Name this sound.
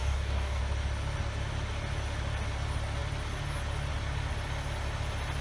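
crane engine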